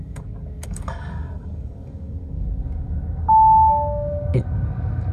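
Audi Q2 instrument-cluster warning chime: a single two-tone ding-dong, a higher note then a lower a half, about three seconds in, sounding with the oil change and inspection due service reminder after the ignition is switched on. A few faint clicks come before it.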